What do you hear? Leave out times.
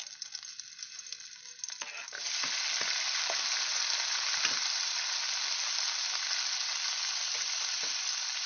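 Garlic, onion and tomato sizzling in hot oil in a wok, with a metal spatula scraping and clicking against the pan.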